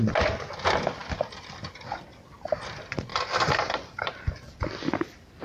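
German shepherds scuffling in packed snow: paws crunching and scraping, with scattered sharp clicks and knocks, loudest right at the start.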